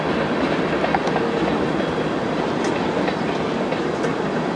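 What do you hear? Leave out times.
Canadian Pacific freight train of tank cars rolling past at a distance: a steady rumble of steel wheels on rail, with occasional faint clicks as wheels cross rail joints.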